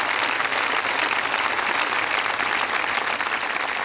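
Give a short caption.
Audience applauding.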